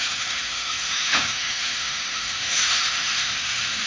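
Chicken gola kebabs sizzling in hot oil in a deep pot. The sizzle starts sharply as the first kebab goes into the oil and then runs on steadily, with a short crackle about a second in as another kebab is added.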